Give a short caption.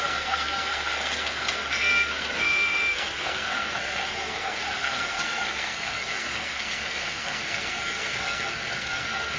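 Battery-powered Trackmaster toy train motors running steadily, a continuous whine over the rattle of plastic wheels on track.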